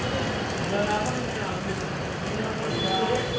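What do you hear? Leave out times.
Burning wooden funeral pyre crackling steadily, with indistinct voices of people around it.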